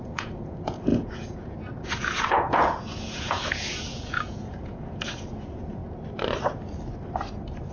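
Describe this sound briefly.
Hardcover picture book being opened and its pages turned by hand: scattered small clicks and paper rustles.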